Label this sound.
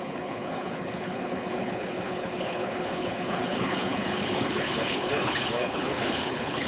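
diesel locomotive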